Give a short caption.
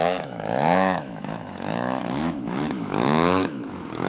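The engine and propeller of a Pilot RC Laser model aerobatic plane in flight. Its pitch rises and falls in long sweeps as the engine revs up and down and the plane passes to and fro.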